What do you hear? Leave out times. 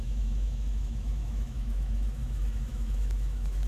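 Steady low engine, road and wind rumble of a classic car driving in traffic, heard from inside the car.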